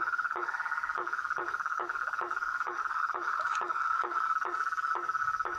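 Night chorus of frogs and toads at a pond: a continuous high trill with sharp calls repeated about twice a second over it, each call dropping quickly in pitch.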